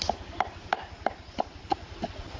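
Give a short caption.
Wooden pestle striking in a wooden mortar of chilies and garlic.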